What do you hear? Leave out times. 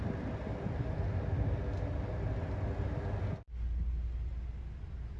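Boat engine running under way, a low rumble under a rushing noise.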